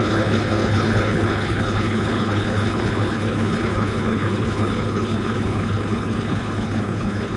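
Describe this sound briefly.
John Deere combine running while harvesting wheat: a steady machinery drone from the engine, header and threshing works, heard close up beside the front wheel. It grows gradually quieter.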